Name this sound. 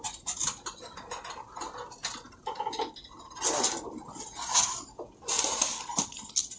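clicks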